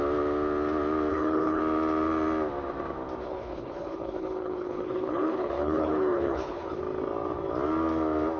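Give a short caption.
1972 Yamaha LT2 100's single-cylinder two-stroke engine running while riding, its pitch climbing and dropping with throttle and gear changes.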